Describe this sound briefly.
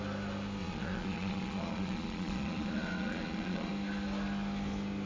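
Steady low electrical hum, a deep drone with a higher tone above it, held unchanged throughout.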